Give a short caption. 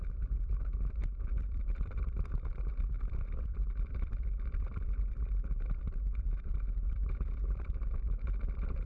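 Steady, loud wind rumble and rattling vibration on a moving camera's microphone as it travels over a rough gravel track. The low rumble is the strongest part and stays even throughout.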